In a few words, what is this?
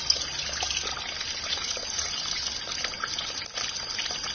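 running water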